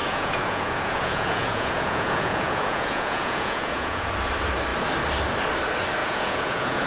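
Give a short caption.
Boeing 787-8 Dreamliner with Rolls-Royce Trent 1000 engines landing: a steady jet roar through the final approach and touchdown.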